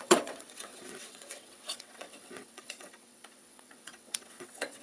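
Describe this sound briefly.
Scattered clicks, knocks and scrapes of pliers and metal parts being worked by hand as a dryer drum glide is fitted into its slots, over a steady low hum.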